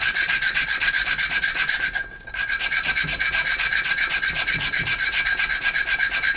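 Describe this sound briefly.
Cut edge of a clad half-dollar coin ring being rubbed back and forth on 120-grit sandpaper glued to a flat metal plate, a steady scratchy rasp, to flatten the edge.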